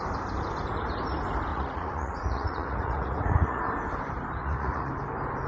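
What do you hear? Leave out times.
Small birds chirping in short bursts over a steady outdoor hum, with a faint low drone from an Irish Rail Class 22000 diesel railcar pulling away into the distance.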